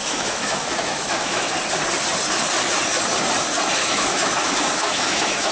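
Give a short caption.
Steam-hauled passenger train passing, led by a Bulleid West Country class locomotive: a steady rush of steam hiss and rolling coach wheels with many small clicks over the rail joints.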